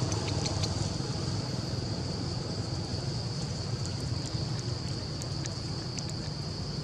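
Steady high-pitched insect drone over a low background rumble, with a few faint scattered ticks.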